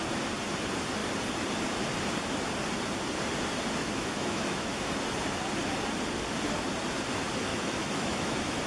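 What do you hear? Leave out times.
A waterfall's steady, even rush of falling water.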